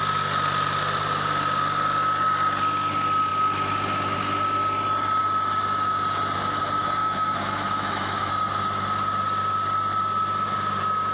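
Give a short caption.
Fiat 480 tractor's diesel engine running steadily at idle. A steady high-pitched whine sits over the engine note.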